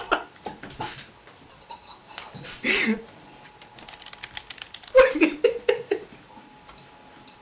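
Rapid light clicking like keyboard typing, broken by a short muffled laugh about three seconds in and a burst of stifled laughter and giggling around five to six seconds in. Near the end a faint steady tone comes in.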